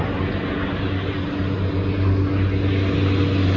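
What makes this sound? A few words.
engine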